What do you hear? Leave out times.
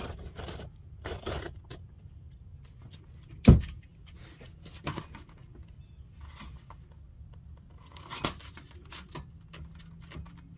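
Metal hand tools clinking, clicking and scraping as the brake pad support plate bolts are tightened and torqued: scattered sharp clicks.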